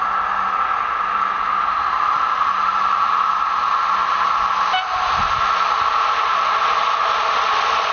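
Steady hiss, with a passenger train faintly heard approaching along the track. A short knock comes about four and a half seconds in.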